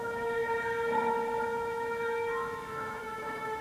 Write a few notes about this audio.
Anykščių Koplyčia-Kamerinių Menų Centras